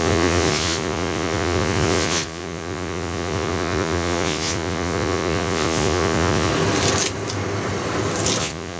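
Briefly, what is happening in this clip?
Covered pan of beef and shiitake mushrooms sizzling and simmering on a gas stove: a steady sizzle over a low hum, with occasional small pops.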